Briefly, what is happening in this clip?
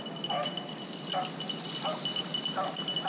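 Beagles baying on a rabbit's trail.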